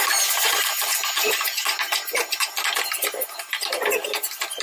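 Wooden spatula scraping and knocking against a nonstick pan as crumbly mawa (khoa) is stirred and roasted: a quiet, irregular run of quick clicks and scrapes, several a second.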